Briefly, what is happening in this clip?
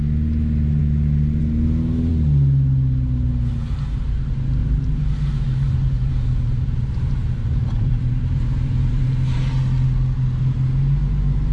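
Car engine and road noise heard from inside the moving car.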